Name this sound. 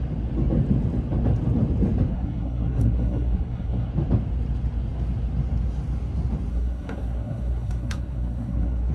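train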